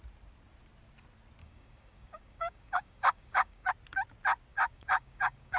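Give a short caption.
Turkey yelping.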